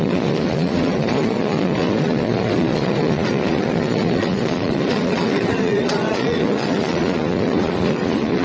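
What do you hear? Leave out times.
Narrow-gauge toy train running through a long rail tunnel: a loud, steady roar of wheels on rails, enclosed by the tunnel walls.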